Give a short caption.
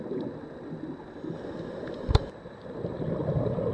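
Underwater scuba breathing through a regulator.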